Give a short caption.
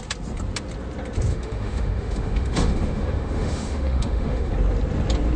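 Suzuki Jimny heard from inside the cabin, crawling along a rough dirt track. A low engine and road rumble runs throughout, with scattered sharp clicks and knocks.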